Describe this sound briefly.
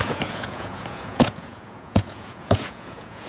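Objects being handled at a camp: irregular sharp knocks and clicks, about a dozen of them, with short stretches of rustling in between.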